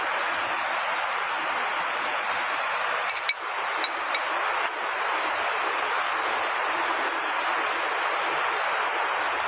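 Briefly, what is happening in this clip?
Heavy rain falling, a steady, even hiss, with a few brief clicks.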